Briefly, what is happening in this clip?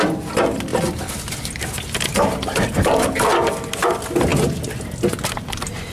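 A man grunting and muttering with effort while forcing a tight oil filter on by hand.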